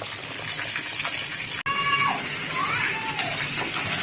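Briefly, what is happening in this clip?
A pot of pork sinigang with okra and sweet potato tops boiling on a gas stove, a steady bubbling hiss.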